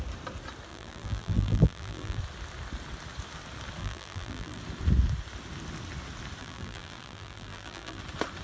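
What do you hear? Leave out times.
Vegetables sizzling and frying in a large steel pan over an open fire, with metal utensils clicking and scraping against the pan as they are stirred.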